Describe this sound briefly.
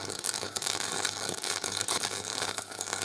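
MIG welding arc crackling steadily as a bead is laid with a Clarke MIG welder, over a low steady hum.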